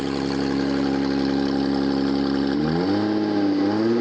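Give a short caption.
Car engine running with a loud exhaust that escapes through a broken pipe at the resonator: a steady idle.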